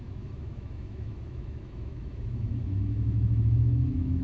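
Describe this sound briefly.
Steady low rumble inside a car waiting at a red light.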